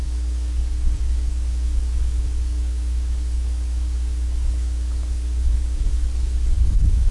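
Small tractor engine idling steadily, a low, even hum. From about five and a half seconds in, irregular low rumbles come and go over it.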